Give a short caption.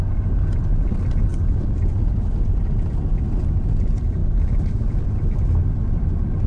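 A car driving, with a loud, steady low rumble of engine and road noise.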